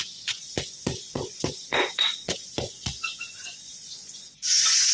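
Pestle pounding in a mortar, about three strokes a second, crushing coriander root, garlic and peppercorns into a coarse paste. Near the end, oil in a hot wok starts sizzling suddenly.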